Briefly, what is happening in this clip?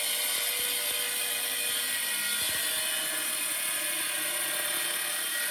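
A power tool running steadily with a loud, even grinding whir.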